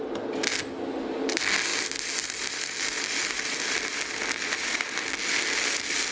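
Stick (MMA) welding arc burning on a 5 mm electrode at the welder's full 250 A output: a steady crackling hiss. About one and a half seconds in it settles into a fuller, brighter crackle, and it breaks off right at the end.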